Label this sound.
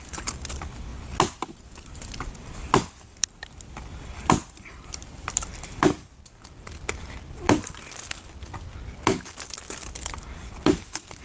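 axe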